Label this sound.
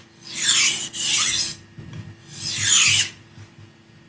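knife sharpening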